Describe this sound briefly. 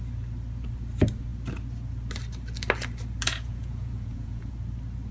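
Steady low hum with a few light clicks and taps from a phone and a glue tube being handled on a plastic work mat.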